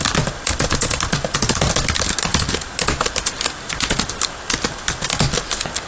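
Typing on a computer keyboard: quick, irregular keystrokes, with one louder key strike about two-thirds of the way through.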